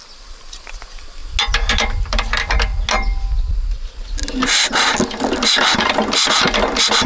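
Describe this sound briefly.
Metal hand-work on a small diesel engine's fuel injection pump: a low rumble.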